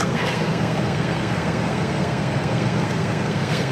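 A vehicle engine idling with a steady low hum. There is a short noise at the start and another near the end as the cloth snake bag is handled.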